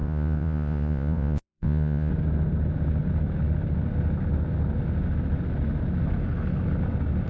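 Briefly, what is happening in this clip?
Steady low rumble of a vehicle's engine and road noise, heard from on board while it drives.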